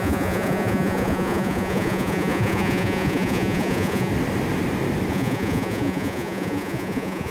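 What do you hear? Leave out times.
Ocean surf on a sandy shore.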